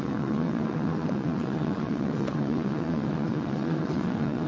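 Airbus A319 cabin noise on final approach: a steady low roar of the engines and air rushing past the fuselage and wing. A few faint ticks or rattles come about one and a half and two and a half seconds in.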